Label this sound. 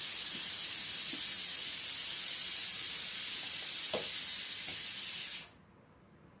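hiss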